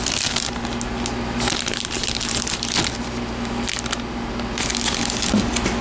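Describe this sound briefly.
Clear plastic bags crinkling as bagged plastic model-kit sprues are handled and shuffled, in uneven spells of crackling with short lulls between.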